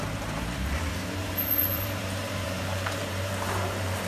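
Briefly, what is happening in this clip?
Steady low engine drone of an RC model CAT compact track loader running.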